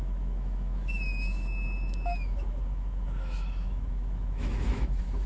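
Steady low rumble of a vehicle on the road, heard from inside the cab. A high, steady beep sounds for about a second and a half starting about a second in, and a short hiss comes near the end.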